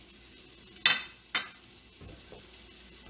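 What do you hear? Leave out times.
Sliced peppers, onion and scallions sizzling faintly in a hot sauté pan.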